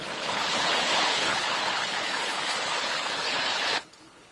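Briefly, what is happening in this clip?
Ocean surf and wind buffeting the microphone.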